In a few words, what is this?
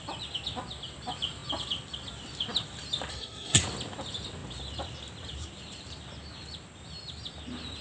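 bird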